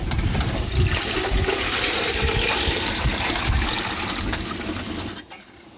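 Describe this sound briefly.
Metal clinking and clanking as the lid and top parts of a samovar are handled.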